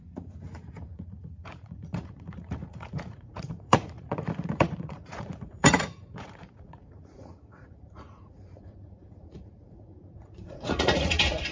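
Scattered clicks and knocks of dishes and utensils handled on a table, with two sharper knocks early on and a loud, rough noise lasting about a second and a half near the end.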